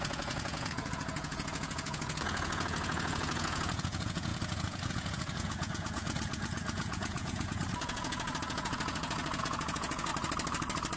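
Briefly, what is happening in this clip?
Vintage tractor engines running while plowing, mainly Landini single-cylinder hot-bulb (testa calda) engines, with a rapid, even pulse of exhaust beats. The tone shifts abruptly several times as one tractor gives way to another.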